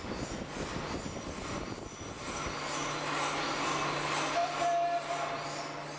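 Shaking table running a sweep vibration test, with a steady low hum and continuous rattling rumble as a 900 kg server rack rocks on seismic isolation feet. A brief squeal rises out of it about four and a half seconds in, when the noise is loudest.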